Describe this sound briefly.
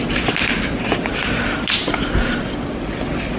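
Potting soil being scooped with a hand trowel and pressed into a small plant pot: soft scrapes and rustles with a few sharp ticks of the trowel against the pot.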